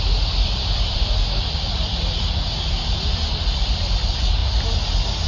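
Steady, unbroken high-pitched chorus of summer insects over a low, fluctuating rumble of wind on the microphone.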